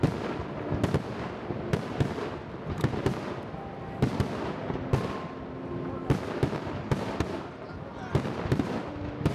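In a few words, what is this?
fireworks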